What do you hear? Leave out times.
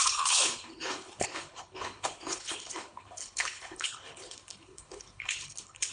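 Close-miked eating of rice and chicken curry by hand: wet chewing and lip smacking, with crunchy bites and sharp clicks coming at irregular intervals.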